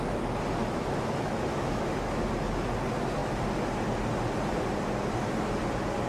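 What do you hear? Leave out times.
Steady, loud machinery noise of a ship's engine room: a dense, even hiss over several low, steady hums, with no change in rhythm.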